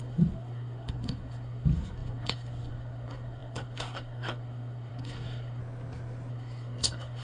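Scattered light clicks and taps of hard plastic card holders being handled and set onto a display stand, about half a dozen over several seconds, over a steady low hum.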